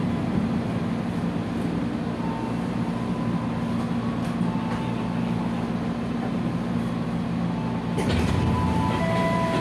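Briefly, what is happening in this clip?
Interior running sound of a 205-series electric commuter train motor car at speed: a steady low hum and rumble from the traction motors and wheels on the rails.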